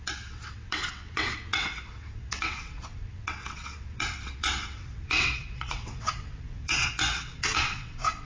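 Metal fork scraping and clinking against a small glass bowl while scooping out thick sweetened condensed milk: a string of short, irregular scrapes, roughly two a second.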